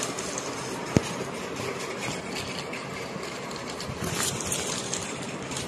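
Plastic courier mailer bag crinkling and rustling as it is handled and cut open with scissors, with a sharp click about a second in and a few smaller ones later.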